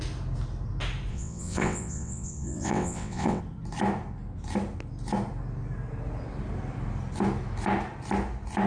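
A kitchen knife slicing shallots on a thick wooden chopping board: eleven sharp knocks of the blade on the wood in two runs, roughly two a second.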